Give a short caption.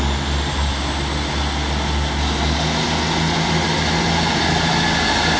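A diesel passenger train drawing near along the platform, its engine note growing louder, with a high whine rising in pitch as it approaches.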